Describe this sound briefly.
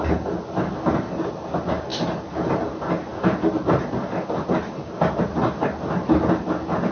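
Beko WTK104121W front-loading washing machine on a Cottons 60 cycle, its drum tumbling wet laundry in soapy water: uneven sloshing and slapping as the load falls and turns.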